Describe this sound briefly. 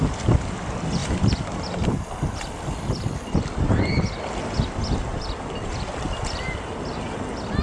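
Outdoor waterside ambience: wind buffeting the microphone in uneven gusts.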